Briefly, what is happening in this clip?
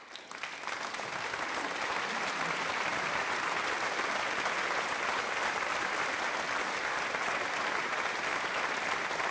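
Audience applauding: many hands clapping in a dense, continuous patter.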